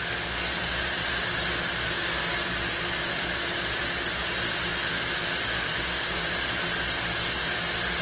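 Steady hissing rush of air with a low hum from a running household motor. Near the end the motor switches off: its pitch falls as it spins down and the hiss fades to a quieter background.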